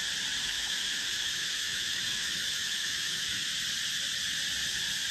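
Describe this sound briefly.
Steady high-pitched chorus of insects, even throughout.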